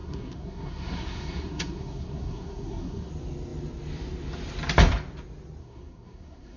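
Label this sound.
door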